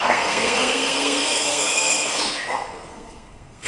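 Electrical wires being pulled through conduit into a wall switch box, the insulation rubbing against the conduit: a loud rasping rub lasting about two and a half seconds that fades out, then a brief second pull near the end.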